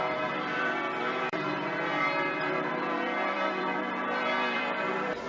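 Church bells ringing, several bells sounding together in an overlapping peal, with a brief break about one and a half seconds in.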